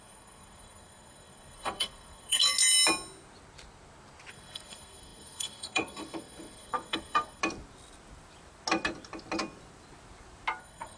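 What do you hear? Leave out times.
Metal-on-metal clinks and knocks of hand tools and brake caliper parts being handled and fitted over a brake rotor.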